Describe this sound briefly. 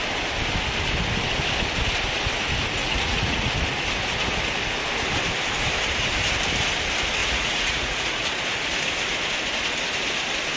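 Steady hiss of rain falling on floodwater.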